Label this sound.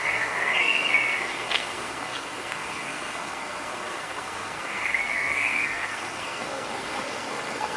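outdoor ambience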